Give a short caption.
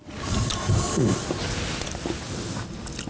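Mouth sounds of a person sipping and tasting red wine.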